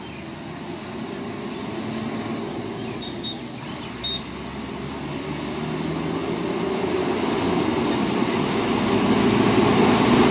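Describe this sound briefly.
Road traffic passing close by: a bus, cars, vans and a motorbike.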